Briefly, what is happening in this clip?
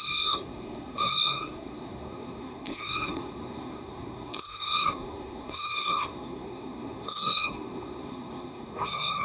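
Cats meowing: a run of varied meows rising and falling in pitch.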